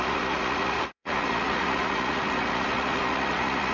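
Sanitation truck's engine idling with a steady low hum, the sound cutting out to silence for a split second about a second in.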